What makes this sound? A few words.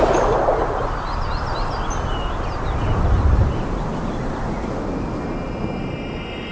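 ambient noise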